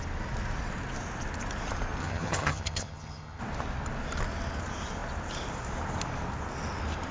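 Bicycle riding with a handlebar-mounted camera: steady wind and road noise, with sharp metallic rattles and clicks from the bike and its mount as it rolls over the pavement, a cluster of them about two and a half seconds in.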